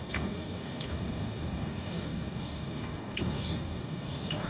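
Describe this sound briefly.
Crickets chirring steadily in the night, a faint continuous high-pitched trill, with a few soft clicks scattered through it.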